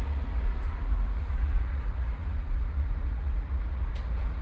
Krone Hotel, Munich - in front of the Hotel
in front of the Hotel, The sound of raindrops, Traffic Sound
Munich, Germany